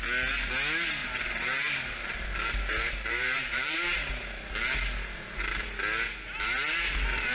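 A 50cc youth quad's engine revving up and easing off again and again as it is ridden round a dirt track, its pitch rising and falling about once a second.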